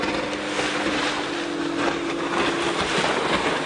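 Outboard motor of an open fishing boat running at speed close by, a steady engine note that rises in pitch partway through, over wind and rushing water.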